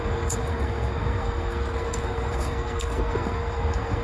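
Steady low background rumble with a faint constant hum, and two brief clicks, about half a second in and again about three seconds in.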